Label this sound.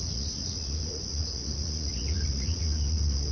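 honeybee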